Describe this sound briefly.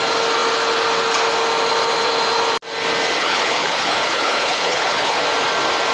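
Canister vacuum cleaner running steadily: a constant loud rushing hiss with a steady hum.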